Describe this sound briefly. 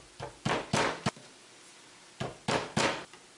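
Light hammer taps in quick groups of several strikes, knocking 3D-printed PLA chest parts into place.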